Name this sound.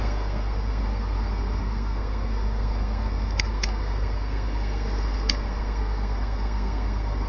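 mouse click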